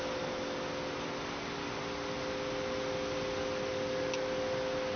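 Steady electrical-sounding hum made of a few steady tones, over even hiss, with one short click about four seconds in.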